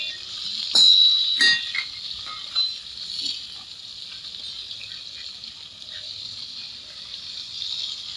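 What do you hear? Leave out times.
Fish frying in oil in a kadai, with a steady sizzle.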